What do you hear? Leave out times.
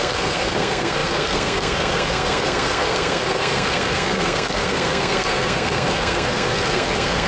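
Light rain falling steadily.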